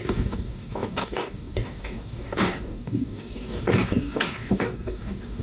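Brown paper shopping bag being handled and pulled open, crinkling and rustling in a string of short, irregular crackles.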